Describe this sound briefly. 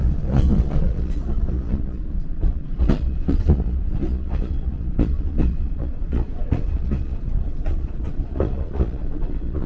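185 series electric train moving slowly across a set of points while switching tracks, its wheels clicking and knocking over the rail joints and crossings with a low rumble.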